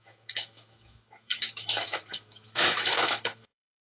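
A dog scratching and clawing, an irregular run of sharp clicks and scratches that grows denser and louder near the end: the dog is trying to get to a cat.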